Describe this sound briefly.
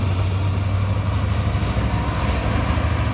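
Freightliner Class 66 diesel locomotive, with its EMD two-stroke V12 engine, passing at close range with a strong low engine note.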